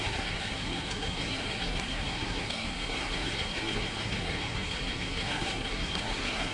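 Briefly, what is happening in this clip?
Motorhome's gasoline V8 engine idling steadily, heard with the engine cover off inside the cabin. It is run warm so the newly rebuilt transmission's fluid level can be read and topped up.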